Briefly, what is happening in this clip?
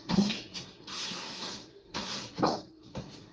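Broom sweeping a floor: quick repeated bristle strokes with a few knocks.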